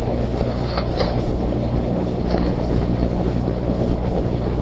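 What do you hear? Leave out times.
Steady low electrical hum and hiss from a nest camera's audio feed.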